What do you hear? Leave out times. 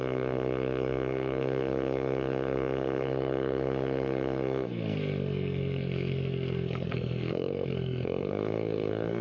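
Honda Ruckus scooter's single-cylinder engine running through a Leo Vince exhaust with its silencer removed, loud, while riding.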